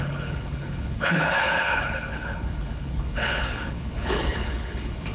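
A person gasping loudly: three breathy outbursts, the first and loudest about a second in, the others near the middle of the stretch.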